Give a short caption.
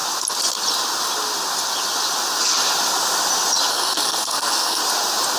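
Great spotted woodpecker pecking at food on a feeder: irregular sharp taps and clicks, sometimes in quick clusters of two or three, over steady background noise.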